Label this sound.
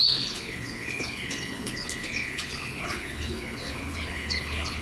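great tit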